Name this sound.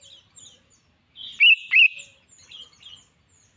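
bulbul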